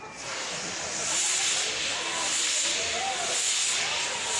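Fireworks on a burning Judas effigy hissing as they spray sparks, the hiss swelling about once a second.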